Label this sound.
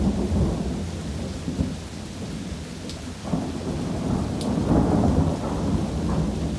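thunderstorm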